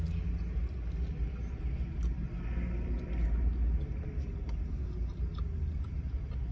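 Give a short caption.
Car engine idling: a steady low rumble, with a few faint small clicks over it.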